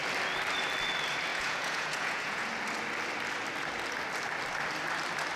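Ringside audience applauding steadily.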